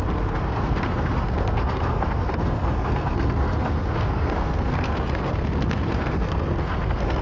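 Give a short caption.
Wind buffeting the microphone of an electric scooter ridden at speed, about 55 km/h: a loud, steady, rough low rumble, with a faint steady whine from the scooter underneath.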